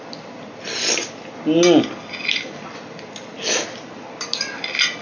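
A metal spoon scraping across a plate a few times, scooping up the last of the sauce, with light clicks of spoon on plate. A brief vocal sound with falling pitch comes about one and a half seconds in.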